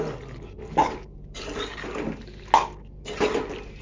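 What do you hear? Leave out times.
Spoon stirring sauce-coated pasta in a pan: irregular wet scrapes and clatters.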